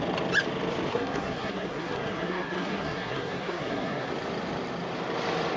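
Isuzu D-Max pickup's engine idling steadily, with one brief sharp sound just under half a second in.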